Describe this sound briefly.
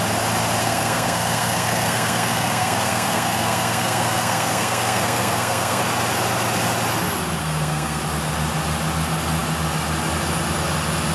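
Deutz-Fahr Agrotron tractor diesel engines running.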